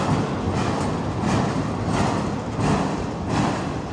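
Freight train's autorack cars rolling past: steady noise of steel wheels on rail, with a regular pulse about every two-thirds of a second.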